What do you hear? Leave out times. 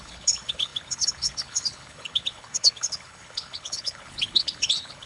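European goldfinch singing: fast twittering phrases of high chirps and trills, broken by short pauses between phrases.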